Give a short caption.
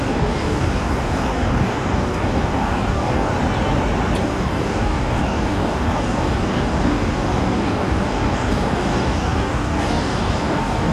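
Steady rumble and rushing noise aboard the Interislander ferry Kaiarahi under way: engine drone with wind and water noise.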